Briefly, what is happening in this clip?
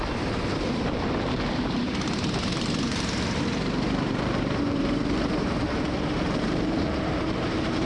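Honda four-stroke engine of a rental go-kart running hard at racing speed, heard onboard over a steady rush of wind noise. Its pitch falls and climbs again several times.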